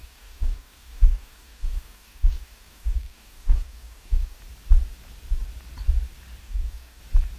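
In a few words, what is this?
footsteps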